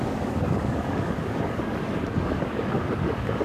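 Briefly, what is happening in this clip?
Wind buffeting the microphone of a camera on a sailboat's stern rail as the boat moves through the water, with the wash of water along the hull underneath. A steady, uneven low rumble with constant flutter.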